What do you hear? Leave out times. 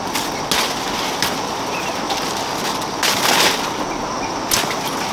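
A hooked sickle blade slashing through sunflower stalks.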